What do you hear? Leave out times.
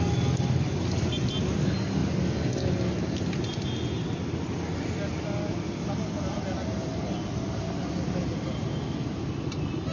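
Roadside traffic ambience: a steady rumble of passing vehicles.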